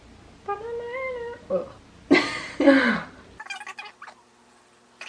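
Wordless vocal calls with sliding pitch: a few short rising-and-falling notes, then a louder, breathier one falling in pitch about two seconds in. The sound then drops away abruptly to near quiet with a few faint taps.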